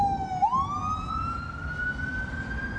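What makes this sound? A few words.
siren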